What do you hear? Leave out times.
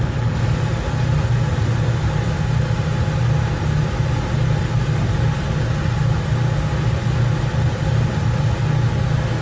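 LG system air conditioner outdoor unit (LRP-N2908M2) running with its service panel open.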